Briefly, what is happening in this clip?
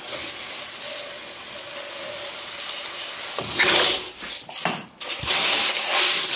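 A foam slab sliding and rubbing over a plywood table as it is pushed through a hot-wire foam cutter.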